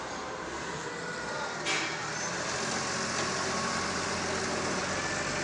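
TCM diesel forklift engine running steadily, growing louder as it draws close. A single sharp knock sounds about two seconds in.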